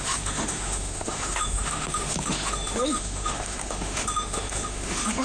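A herd of goats on the move: scattered clicks of hooves on a paved road and one short, faint bleat about three seconds in.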